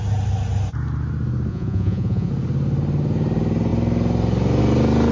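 Car engine running steadily, then from about a second in accelerating, its pitch climbing steadily and getting louder toward the end.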